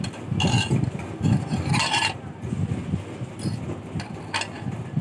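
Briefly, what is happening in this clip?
Steel wire scraping against a metal rod as a torsion spring is wound by hand, in a few short scrapes over a steady low rumble.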